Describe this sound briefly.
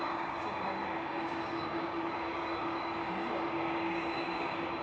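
Airbus A330-300's General Electric CF6-80E1 turbofan engines running at taxi power.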